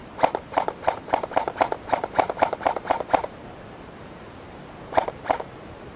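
Airsoft gun firing a quick string of about a dozen shots, roughly four a second, then two more shots a little later.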